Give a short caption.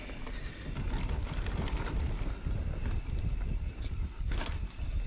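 Full-suspension mountain bike being ridden along a dirt forest trail: knobby tyres rolling over dirt and roots, and the bike rattling, with many small knocks and clicks throughout over a steady low rumble.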